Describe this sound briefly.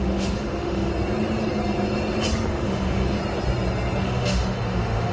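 Diesel engine of a loaded Hino Ranger truck and trailer running steadily as it rounds a sharp bend.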